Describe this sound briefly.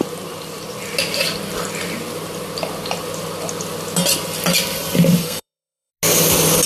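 Metal spatula scraping and clinking against a steel kadai as fried diced carrots, green beans and cashews are scooped out onto a steel plate, over a faint sizzle of oil.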